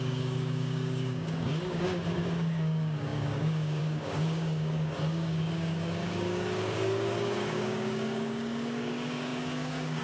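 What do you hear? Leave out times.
Race car's engine heard from inside the cabin under racing load, its note climbing and dropping with throttle and gear changes.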